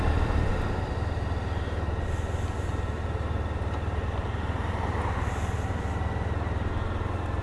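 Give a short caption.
Motorcycle being ridden on the road: a steady low rumble of engine and wind.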